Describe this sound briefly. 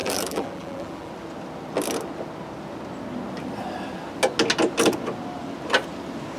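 Socket ratchet clicking in short runs as the bolts that clamp the window glass to the power window regulator are tightened.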